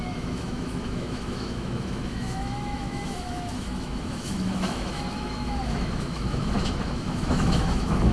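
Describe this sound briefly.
Steady low rumble of a moving tram heard from inside the car, with faint wavering tones now and then.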